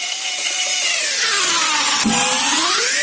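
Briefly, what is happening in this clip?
Angle grinder fitted with a diamond core bit boring a hole into a granite countertop, its motor giving a high whine.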